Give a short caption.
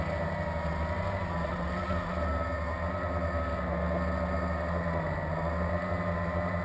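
Blade 350QX quadcopter's electric motors and propellers buzzing steadily in flight, the pitch wavering up and down as the motor speeds keep shifting.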